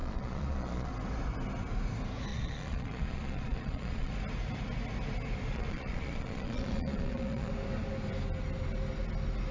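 Steady road noise inside a moving car on a highway, a low rumble of tyres and engine. About two thirds of the way through a steady engine hum joins as a heavy truck comes alongside.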